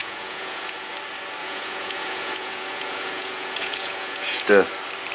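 Light, scattered clicks and taps of a plastic lens-cleaning brush pen being handled, over a steady faint hum.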